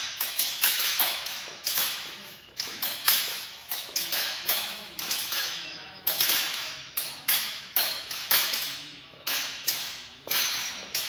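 Irregular sharp knocks and clacks of repeated strikes, two or three a second, each ringing on in a large hall's echo.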